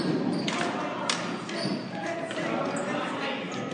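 Floor hockey on a gym's hardwood floor: plastic sticks clacking against the ball and the floor in scattered sharp knocks, with short high squeaks from sneakers, over kids' voices in a large, echoing gym.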